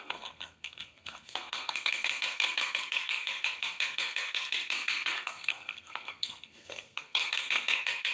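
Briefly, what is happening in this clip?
A metal spoon beating eggs in a bowl, clinking rapidly against the bowl's sides, with two short pauses.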